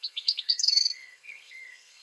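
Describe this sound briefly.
European goldfinch singing.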